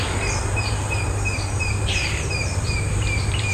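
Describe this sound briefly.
Steady high-pitched trilling of rainforest insects.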